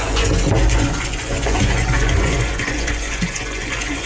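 Garden hose pouring water into a blue plastic drum through its top opening, a steady splashing fill. A single sharp knock comes about a second in, and the pouring grows quieter toward the end.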